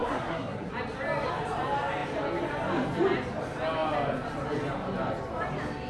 neoscenes: Bar Broadway at lunch
Sydney NSW, Australia